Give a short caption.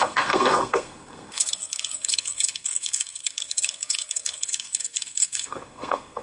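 A screwdriver pushing the piston of a new brake master cylinder during bench bleeding, forcing fluid and air bubbles back through the bleed tubes.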